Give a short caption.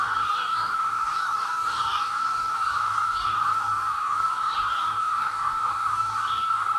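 Chorus of 17-year periodical cicadas massed in woodland: a steady, unbroken drone at one pitch. Songbirds chirp briefly over it now and then.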